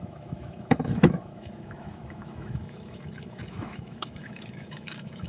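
Knife-work on a blue marlin carcass: two sharp knocks close together about half a second in, then quieter scattered clicks and scraping. Under it runs a steady low hum, typical of a boat engine.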